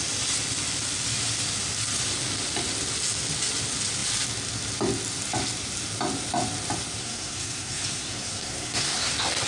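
Sliced Turkish sucuk sizzling in a dry stone-coated frying pan, frying in its own fat. A metal fork turning the slices taps and scrapes on the pan a few times about five seconds in, and the sizzle swells louder right at the end.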